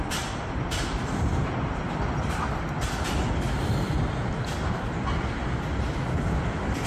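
Steady low rumble of city traffic heard from high above, with several brief crackles scattered through it.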